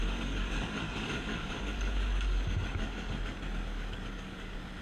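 Arctic Cat ATV engine idling steadily, with a couple of light knocks about halfway through.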